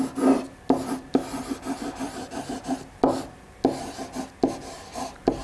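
A pen scratching on paper as a word is handwritten, with sharp taps where the pen comes down to start strokes. The writing thins out about a second before the end.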